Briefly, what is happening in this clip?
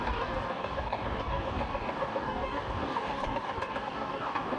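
Bulldozer running steadily, its diesel engine and tracks working.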